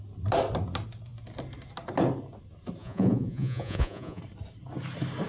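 Plastic parts of a Kiwi KCC-4320 carpet and upholstery washer being handled: four sharp knocks and clicks about a second apart, the last a dull low thump, then faint rustling.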